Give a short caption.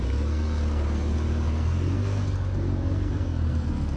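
Enduro motorcycle engine running while being ridden off-road, its revs rising and falling.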